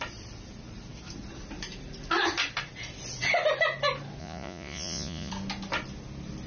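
Chopsticks clicking and scraping against plates as people eat noodles, a scatter of sharp clicks with a few louder rustling bursts.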